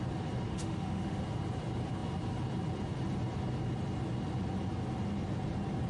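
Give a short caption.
Boeing 747 cabin noise on landing: the engines and rushing air make a steady, loud rumble with a constant whine.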